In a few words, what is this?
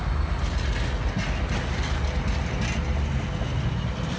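diesel locomotive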